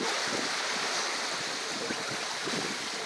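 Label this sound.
wind and waves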